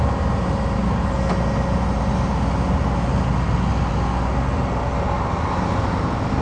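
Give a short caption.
Hitachi 180 excavator's diesel engine running steadily as the machine swings and digs, with a thin steady whine over the engine.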